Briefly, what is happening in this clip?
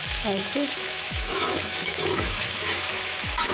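Diced potatoes, onion and green chillies sizzling in hot oil in a metal kadhai while a metal spatula stirs them, scraping and clicking against the pan a few times.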